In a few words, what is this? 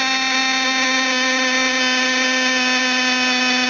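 air compressor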